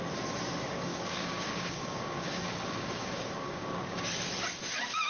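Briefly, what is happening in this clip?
Air hissing steadily out of a skid-steer tire's open valve stem with the valve core removed: the tire deflating from about 50 psi.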